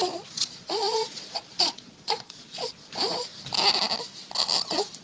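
Infant making a string of short, high-pitched whiny vocal sounds, about one every half second.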